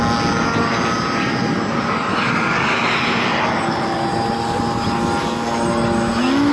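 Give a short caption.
Motor and propeller whine of a radio-controlled Flex Innovations Cessna 180 floatplane on a low pass.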